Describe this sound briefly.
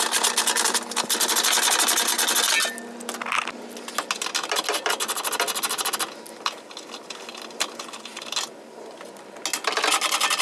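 Hand ratchet on a socket extension clicking in long runs of rapid clicks as bolts are turned out, with shorter bursts of ticking between.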